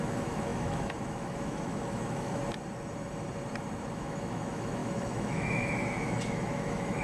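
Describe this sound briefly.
A standing Southeastern Class 375 Electrostar electric train hums steadily with a high whine.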